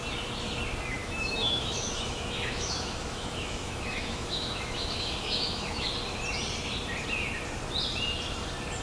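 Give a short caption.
Birds chirping and calling in short, irregular bursts over a low, steady outdoor background noise.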